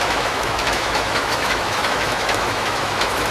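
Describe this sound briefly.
Steady rain falling: a dense, even patter of drops with a low rumble underneath.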